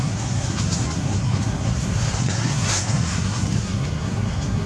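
Steady low rumble of wind on the microphone, with scattered faint ticks and rustles.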